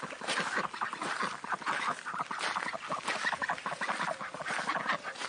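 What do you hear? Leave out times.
A flock of domestic ducks quacking, with many short quacks overlapping in a continuous chatter.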